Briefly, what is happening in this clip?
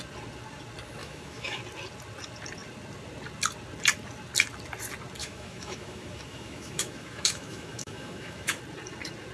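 Close-up eating sounds of crispy fried chicken and rice.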